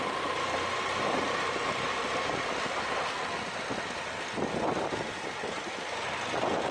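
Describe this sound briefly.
BMW F800GS motorcycle's parallel-twin engine running steadily as the bike rides through a rough rock-cut tunnel, its pitch wavering slightly with the throttle.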